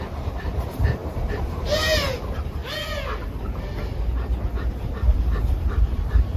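A dog whimpering faintly twice, two short whines that rise and fall about one and a half and two and a half seconds in, over faint regular ticking.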